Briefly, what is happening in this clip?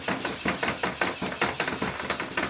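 A homemade baby-burping machine's electric motor whines while its arm swings a rubber hand against a baby doll's back.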